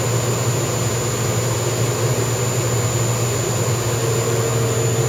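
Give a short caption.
CNC mill spindle driving a tapping head with an M5 roll tap through a tapping cycle: a steady machine running noise with a thin high whine.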